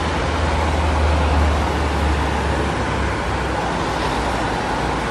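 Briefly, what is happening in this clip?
Dense city street traffic.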